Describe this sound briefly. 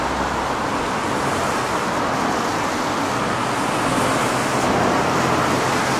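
City street traffic.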